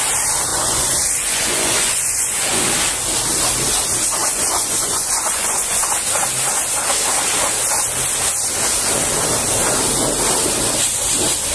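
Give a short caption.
Pressure washer lance blasting a high-pressure water jet onto a truck's metal sides, fuel tank and side guard: a steady, loud hiss.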